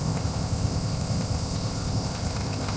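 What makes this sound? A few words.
cat eating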